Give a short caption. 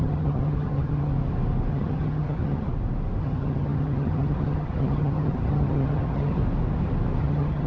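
Steady cabin noise of a 2000 Honda Accord LX cruising at freeway speed, heard from inside the car: tyre and road noise with the 2.3-litre four-cylinder engine running underneath.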